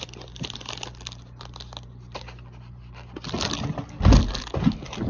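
Plastic wrapper of a Reese's peanut butter pumpkin crinkling and tearing as it is pulled open by hand, with two dull thumps near the end.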